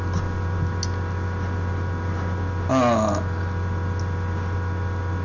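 Steady low electrical hum of room tone, with one short voiced sound from a man about halfway through and a few faint clicks near the end.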